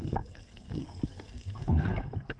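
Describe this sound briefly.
Scuba diver breathing through a regulator underwater.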